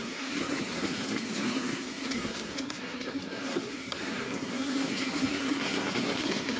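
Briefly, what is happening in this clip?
Mountain bike rolling along a dirt singletrack trail: tyre noise on dirt and leaves with frequent knocks and rattles from the bike over bumps, over a steady low buzz.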